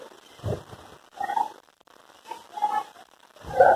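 A marker writing on a whiteboard, making several faint, short squeaks.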